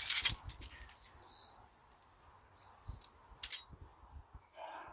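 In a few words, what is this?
scraping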